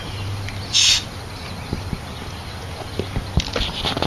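Hands working a plastic soda bottle rig: a short burst of noise about a second in, then a few light clicks and taps near the end.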